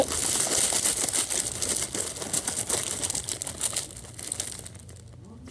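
Plastic candy bag crinkling as a hand rummages inside it, a dense run of crackles that dies away near the end.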